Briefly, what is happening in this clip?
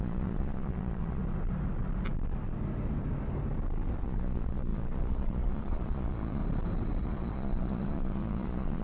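Car engine drone and tyre noise of freeway driving, heard from inside a moving car; the engine note shifts in pitch a few times, with a few faint clicks.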